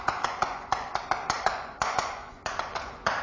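Chalk on a chalkboard as a word is written: a quick, uneven run of sharp taps with short scratches between them.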